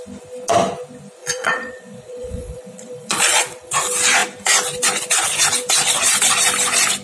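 A sharp knock about half a second in, then a metal spoon scraping against a saucepan as it stirs dry powder into water: a run of rasping strokes, about two a second, from about three and a half seconds in.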